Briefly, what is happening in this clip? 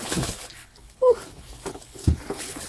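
Clear plastic shrink-wrap being torn and peeled off a cardboard box, crinkling and crackling in irregular bursts, with a few light knocks as the box is handled.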